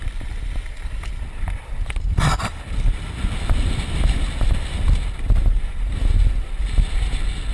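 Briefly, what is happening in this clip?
Wind buffeting a helmet-mounted GoPro over the rumble of a mountain bike rolling fast down a dirt trail, with a few sharp knocks from the bike over bumps.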